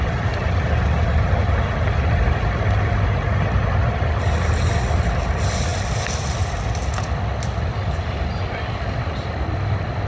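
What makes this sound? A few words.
vehicle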